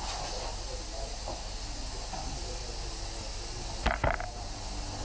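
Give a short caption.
Steady hiss of workshop background noise.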